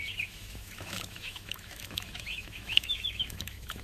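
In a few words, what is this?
bird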